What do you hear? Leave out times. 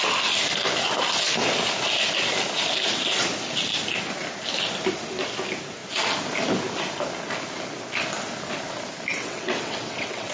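Close-up eating sounds of Chicken McNuggets and fries: crunching and chewing, wet mouth and sauce-dipping sounds, with scattered sharp crackles and clicks.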